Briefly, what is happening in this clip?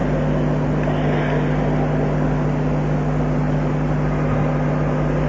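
Steady low electrical hum with an even background hiss from the microphone and recording chain while nobody speaks.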